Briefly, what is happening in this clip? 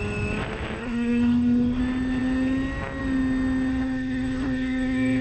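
Electric motor and propeller of a Bixler foam RC plane droning steadily, heard from the plane's onboard camera, with wind rushing over the microphone.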